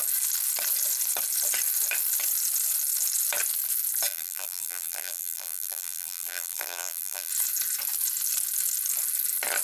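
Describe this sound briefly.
Chopped garlic and sliced onion sautéing in hot oil in a wok: a steady sizzling hiss with frequent crackling pops.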